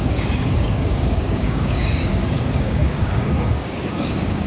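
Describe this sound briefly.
Tropical outdoor ambience: a steady high insect drone with short, scattered bird chirps over a continuous low rumble.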